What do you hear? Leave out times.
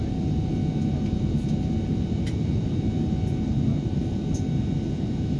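Jet airliner engines in the climb after takeoff, heard from inside the cabin: a steady low rumble with a faint steady whine above it.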